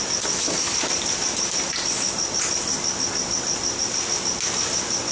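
A cricket chirping faintly and steadily in quick, evenly spaced high pulses, with a few soft clicks.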